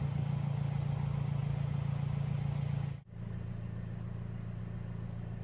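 Mercedes-Benz SLC200's turbocharged four-cylinder engine idling steadily, heard at the exhaust tailpipes. About three seconds in, the sound cuts to the same idle heard from inside the cabin, a little quieter.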